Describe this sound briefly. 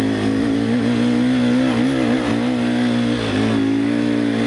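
KTM 350 XCF-W's single-cylinder four-stroke engine with a full Akrapovic exhaust, ridden hard along a dirt trail, revving up and down as the rider works the throttle.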